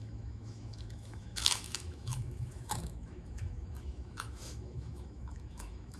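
Crisp kerupuk crackers being bitten and chewed close up: a series of separate crunches, the loudest about one and a half seconds in.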